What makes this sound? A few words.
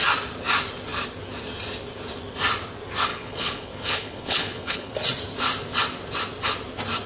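wooden spoon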